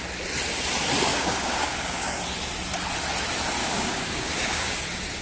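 Small sea waves lapping and washing up on a sandy shore, rising and falling gently, with a low wind rumble on the microphone.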